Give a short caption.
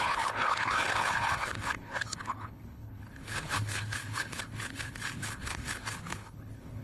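Velcro-joined plastic toy fruit pieces being pulled apart and handled.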